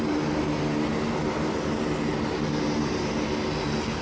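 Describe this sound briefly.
Jet airliner engines.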